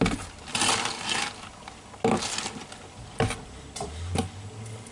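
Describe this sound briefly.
Metal feeding tweezers clicking and tapping irregularly against a plastic tub, with scattered rustles, while leopard geckos are fed live larvae.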